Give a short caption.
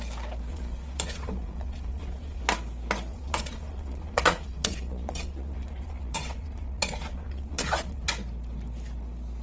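Pork cubes sizzling steadily in a wok.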